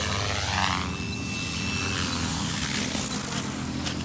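Electric RC helicopter (MSH Protos 380) in flight: main rotor whirring with a thin motor whine, growing louder in the last second or so, then dropping off just before the end.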